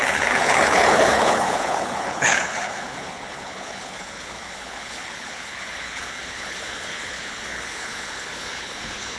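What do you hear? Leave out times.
Traffic on a wet street: a steady hiss of tyres on wet road.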